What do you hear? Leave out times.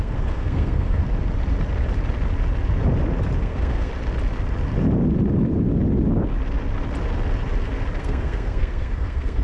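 Wind rushing over the microphone of a mountain bike rider descending at speed, with scattered clicks and rattles from the rough road.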